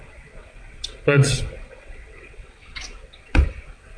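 A few short, sharp clicks in a quiet room, the loudest about three and a half seconds in, around a single spoken word.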